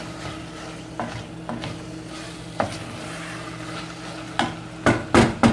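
Wooden spoon stirring diced tomatoes in a stainless steel pot over a low sizzle, the cold, watery tomatoes having cooled the pan. Near the end the spoon knocks sharply on the pot four or five times.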